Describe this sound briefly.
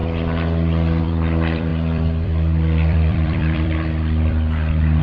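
Propeller airplane flying past overhead.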